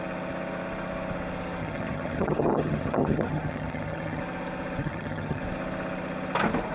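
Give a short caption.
An engine idling with a steady, even hum, with a few short knocks and clatters on deck.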